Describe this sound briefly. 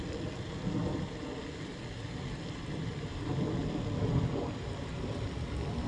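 Wind buffeting the microphone: a steady low rumble that swells and eases in uneven gusts.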